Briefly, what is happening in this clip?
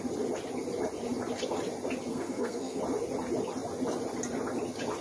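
An aquarium sponge filter being squeezed and rinsed out by hand in a jar of water: irregular small wet squelches, splashes and drips, over a steady bubbling background from the aquarium air lines.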